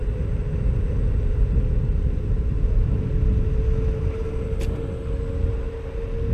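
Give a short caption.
Xiaomi Mi Scooter Pro 2 electric scooter riding along asphalt: a low rumble of wind and tyres on the road.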